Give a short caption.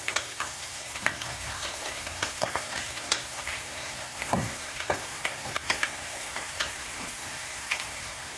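Oysters deep-frying in a pot of hot oil: a steady sizzle with dense crackling pops.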